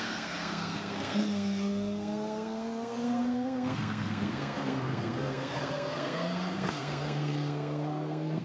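Rally car engines accelerating hard, their pitch climbing as they rev. The sound comes in several short takes that cut abruptly from one car to the next, about every three seconds.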